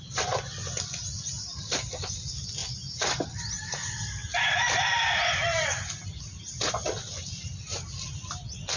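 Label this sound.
rooster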